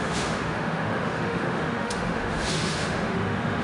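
Steady background room noise, with a short click about two seconds in and a brief faint scrape of a marker on a whiteboard near three seconds.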